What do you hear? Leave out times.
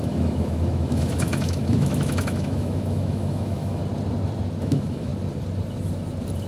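Inside the cabin of a 1994 Hino U-RU2FTAB high-decker coach on the move.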